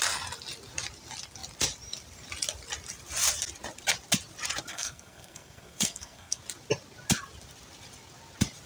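Scattered sharp snaps and clicks, four of them louder than the rest, over a faint rustle of dry leaves: wooden sticks being handled and pushed into dry leaf litter.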